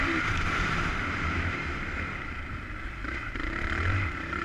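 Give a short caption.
Motocross bike engine revving hard under acceleration and easing off for corners, in repeated surges with the pitch climbing through each one.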